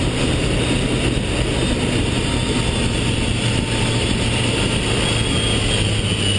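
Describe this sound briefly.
Motorcycle engine running steadily at cruising speed with heavy wind noise on the microphone.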